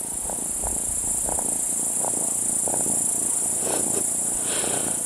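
A calico cat purring close to the microphone, in a soft rhythmic pulse with each breath, over a constant high chirring of grasshoppers.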